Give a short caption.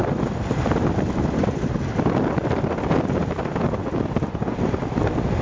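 Steady wind rushing over the microphone of a camera on a car moving at highway speed, mixed with road noise.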